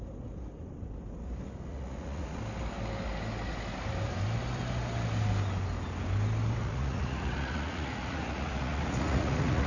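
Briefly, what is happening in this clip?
Road traffic passing close by.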